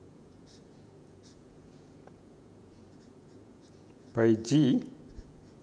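Felt-tip marker writing on paper: a few faint, short strokes over a low steady hum.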